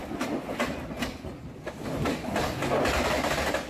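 Lexus GX470 SUV driven hard up a steep, rutted dirt climb: a run of sharp knocks and clacks about two or three a second, building into a dense rush of spinning tyres and flying dirt in the last second and a half.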